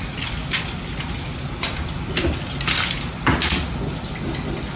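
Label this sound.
cat paws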